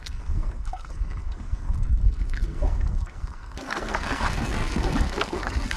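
Kayak paddling: water lapping and trickling at the hull over a low rumble. About four seconds in, the sound changes to closer, brighter splashing and dripping as the wooden paddle blade dips and lifts out of the water.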